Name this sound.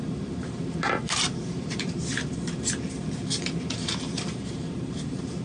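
packaging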